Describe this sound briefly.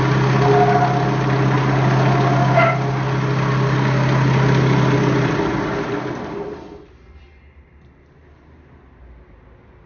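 Meat bowl cutter running, its knives chopping liver sausage batter in the turning bowl, a steady machine hum.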